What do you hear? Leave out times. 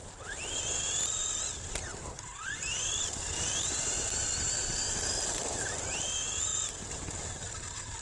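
Ansmann SC4 RC short course truck's motor and drivetrain whining up in pitch each time it accelerates, again and again, over the crunch of its tyres on loose gravel. A few sharp knocks come as the truck bumps over the ground.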